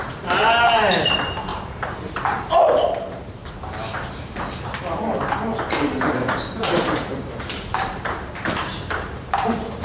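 Table tennis balls clicking off paddles and tables, a scattered run of light ticks from rallies at several tables.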